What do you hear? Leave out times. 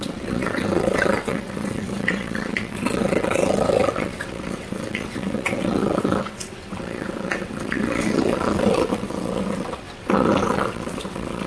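Domestic tabby cat purring while it eats wet food from a metal bowl.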